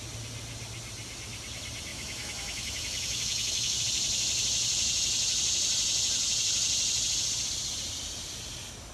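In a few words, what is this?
insect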